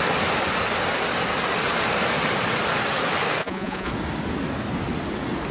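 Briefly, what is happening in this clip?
Rushing water of a swollen, fast-flowing stream and weir.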